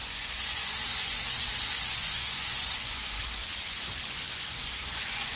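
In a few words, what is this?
frying food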